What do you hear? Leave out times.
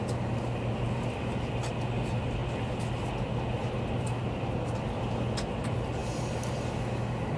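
Steady running noise of a Taiwan High Speed Rail 700T train at speed, heard inside the passenger car: a constant low hum under an even rushing noise.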